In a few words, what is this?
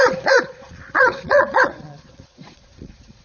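dog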